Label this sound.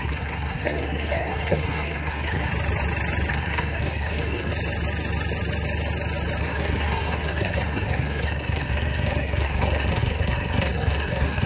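crane engine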